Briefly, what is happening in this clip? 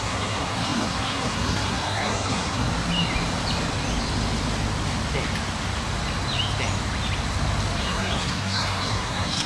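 Outdoor ambience: wild birds chirping, short scattered calls, over a steady low hum.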